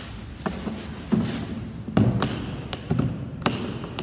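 Bricks being handled and set down out of a suitcase: about seven irregular knocks and taps.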